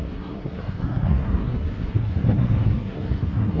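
Wind buffeting the microphone: an irregular low rumble.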